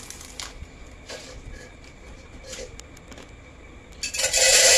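Bites and chewing of a crispy deep-fried spring roll: a few sharp crunches in the first few seconds, then a loud breathy puff of air through pursed lips near the end.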